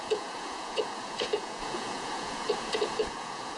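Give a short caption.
Small sharp clicks at irregular intervals, some in quick clusters of two or three, over a steady faint hiss.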